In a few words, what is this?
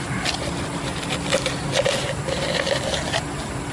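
glass pieces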